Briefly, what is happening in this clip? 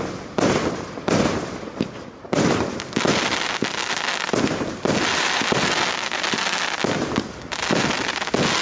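Cosmic Fireworks Ground Shaker 254-shot compound cake firing a barrage.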